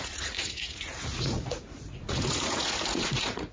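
Foil candy wrapper crinkling in the hand, faint at first, with a louder stretch of crinkling past the middle.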